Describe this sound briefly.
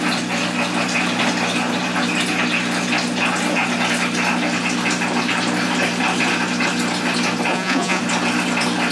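Steady rushing, water-like noise over a low, even hum.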